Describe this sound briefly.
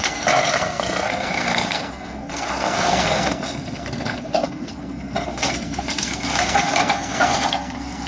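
Wacker Neuson ET65 mini excavator's diesel engine running under load while its forestry mulcher head shreds shrubs and branches. Irregular sharp cracks and snaps of wood and debris come over the engine's steady drone.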